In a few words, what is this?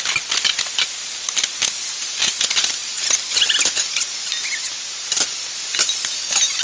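tent poles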